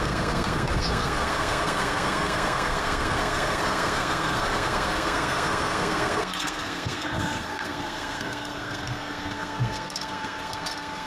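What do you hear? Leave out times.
Cessna Citation XLS rolling along the runway, heard from the cockpit as a loud, dense rushing noise.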